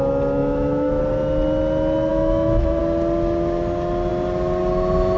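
Alpine A290 GTS electric hatchback accelerating: a whine of several tones that rises slowly and steadily in pitch, over a low road rumble.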